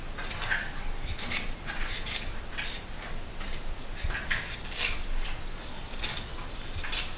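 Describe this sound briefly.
Kitchen knife peeling the skin off green bananas.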